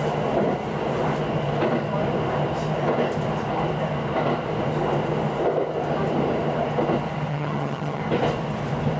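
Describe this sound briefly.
JR East 701 series electric train running along the track, with a steady hum and frequent clicks of the wheels over rail joints.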